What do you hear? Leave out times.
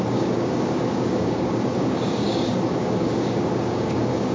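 Steady low room hum.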